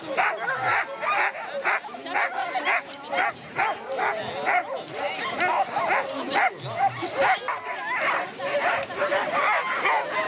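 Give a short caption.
Many harnessed sled dogs (huskies) barking, yipping and whining without a break, with calls from several dogs overlapping. This is the excited din of teams held back at a race start.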